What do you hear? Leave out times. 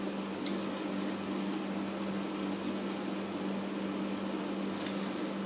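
Steady low mechanical hum of a room appliance running.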